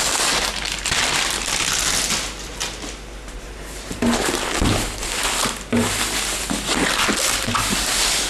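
Clear plastic sleeve crinkling as it is slid off a rolled diamond-painting canvas, then paper and the canvas's plastic cover rustling as the roll is unrolled by hand. A sharp knock about four and a half seconds in is the loudest sound.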